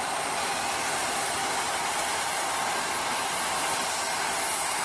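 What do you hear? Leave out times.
Airbus A320-family airliner's jet engines at takeoff thrust during the takeoff roll: a loud, steady rushing noise with a thin high whine above it.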